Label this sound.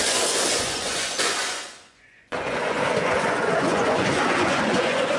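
bobsled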